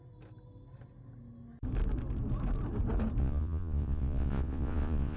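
A car's road and wind noise, loud and rough, heard through a dashcam microphone inside the car as it drives close beside a tanker truck; it starts abruptly about one and a half seconds in, after a quiet steady hum.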